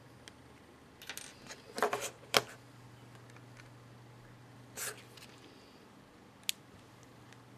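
Handling noise from a small mp3 player being turned over on a wooden desk: a cluster of rustles and knocks, the sharpest about two and a half seconds in, a short rustle about five seconds in, and a single sharp click near seven seconds.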